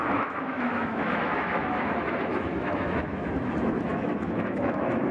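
Blue Angels Boeing F/A-18 Hornet jets flying past in formation: loud, steady jet engine noise, its pitch dropping slightly about half a second in as they pass.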